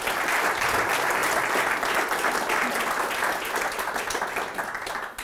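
Audience applauding, a dense steady patter of many hands clapping that fades out just before the end.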